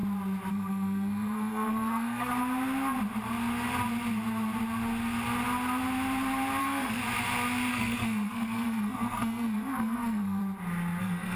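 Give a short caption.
Proton Super 2000 rally car's 2.0-litre naturally aspirated four-cylinder engine running hard, its revs rising and falling again and again as it is driven flat out.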